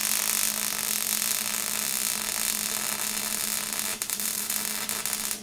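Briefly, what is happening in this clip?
Electric arc welding on steel.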